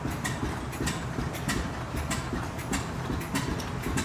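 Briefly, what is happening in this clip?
Antique 10 hp Mogul single-cylinder gas engine running steadily.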